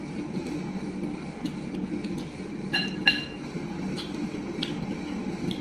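Eating at a table with the fingers from a ceramic bowl: scattered small clicks and taps, with two sharper ringing clinks of dishware a little over two and a half seconds in, over a steady low hum.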